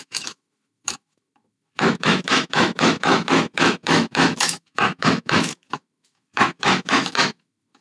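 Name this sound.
chisel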